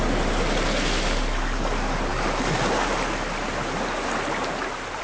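Ocean water: a heavy splash at the start, then a rushing wash of sea and surf that slowly fades away.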